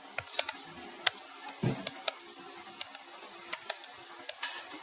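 Computer keyboard keys clicking in irregular bursts of typing, with one duller knock about two seconds in, over a faint steady hum.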